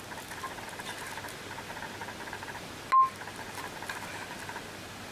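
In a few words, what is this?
bamboo tube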